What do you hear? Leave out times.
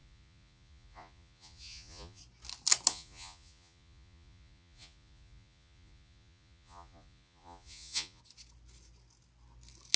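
Fingers handling and pressing a clear plastic sticker onto a plastic model cup: scattered small clicks, taps and short rustles, a few of them sharp.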